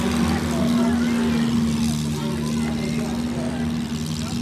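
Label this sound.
car engine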